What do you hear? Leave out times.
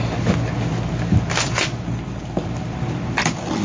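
Cardboard shipping box being handled and opened, with crumpled brown paper packing rustling and crackling in irregular sharp crinkles and knocks.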